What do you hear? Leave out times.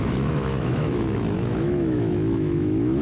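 1996 Honda XR100R's single-cylinder four-stroke engine under race load.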